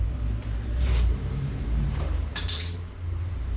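A few short metallic clinks and rattles, about half a second in and again near two and a half seconds in, as the bicycle is handled, over a steady low rumble that cuts off right at the end.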